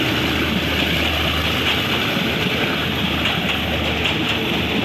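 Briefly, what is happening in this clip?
Alsthom ALD diesel locomotive no. 4305 pulling out slowly and passing close by.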